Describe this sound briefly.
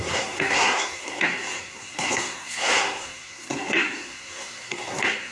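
A small kitchen knife cutting food held in the hand.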